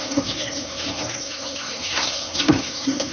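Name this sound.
water tap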